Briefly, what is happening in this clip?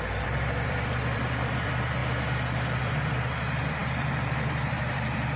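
Shantui SD16 crawler bulldozer's diesel engine running steadily under load while it pushes earth.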